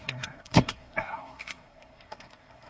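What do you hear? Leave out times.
Handling noise from wiring work: scattered clicks and knocks of a hand tool and loose cabin trim.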